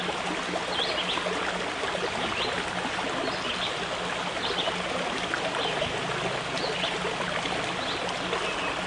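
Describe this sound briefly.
Steady stream-like rushing of water with faint short high chirps scattered throughout, the same from start to end. It does not change while the mixture is blended and poured, so it is a background ambience track rather than the kitchen sounds.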